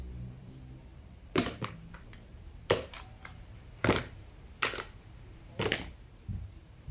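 Small plastic cosmetic items, eyeliner pencils and a compact, clicking and tapping against each other as they are set down one by one: about half a dozen short, sharp clicks a second or so apart.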